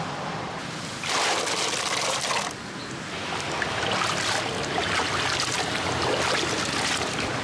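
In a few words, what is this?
water splashing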